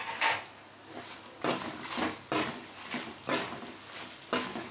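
Steel ladle scraping and stirring whole spices and chillies around an aluminium kadai, about one stroke a second, as the dry masala roasts in a little oil.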